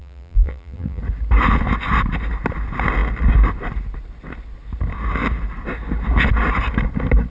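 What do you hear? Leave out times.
Rustling, scraping and knocking of someone clambering over loose rock with the camera in hand.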